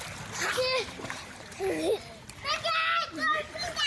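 Pool water splashing as a toddler paddles, with a young child's high voice calling out in short sounds a few times, loudest a little before the end.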